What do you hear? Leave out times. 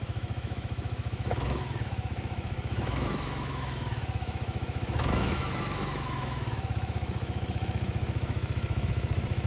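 Honda ADV350 scooter's single-cylinder four-stroke engine idling through its stock exhaust, with the throttle blipped briefly again and again.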